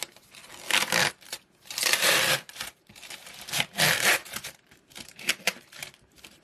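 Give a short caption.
Thin plastic protective film being peeled off the face of an LED tracing light pad and crinkled in the hands.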